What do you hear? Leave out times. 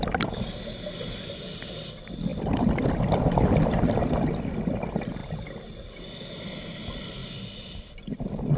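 Scuba diver breathing through an open-circuit regulator underwater: a hiss on each inhale.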